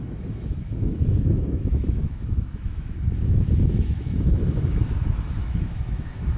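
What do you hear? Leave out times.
Wind buffeting the camera microphone: an uneven low rumble that swells and fades in gusts.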